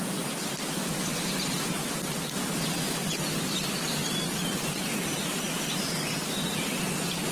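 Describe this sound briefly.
Small birds chirping in short, scattered calls over a steady hiss of background noise.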